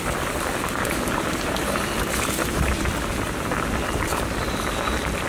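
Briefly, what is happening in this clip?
Water boiling hard in a steel wok of duck eggs and snails over a wood fire: a dense, steady bubbling and crackling.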